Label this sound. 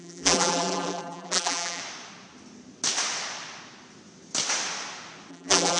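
pistol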